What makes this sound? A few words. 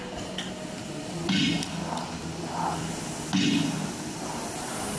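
barbell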